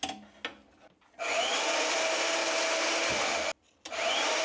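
A couple of light metal clinks, then an electric bench-top shop tool motor starts up and runs with an even whirring rush and a steady hum. It cuts out abruptly near the end and starts up again.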